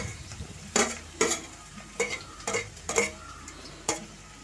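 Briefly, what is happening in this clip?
Irregular clicks and scrapes of a spoon and utensils against a metal pan as chopped onions, green chillies and curry leaves are tipped in and stirred, over a faint sizzle of frying oil.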